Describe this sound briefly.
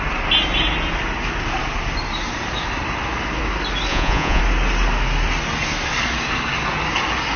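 City traffic passing on a wet avenue: car engines and tyres hissing on wet asphalt.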